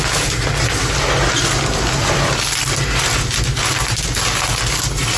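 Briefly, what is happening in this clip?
Hands squeezing and crumbling pieces of Grit Grip gym chalk, a continuous soft crunching made of many small irregular crackles and snaps, over a low steady hum.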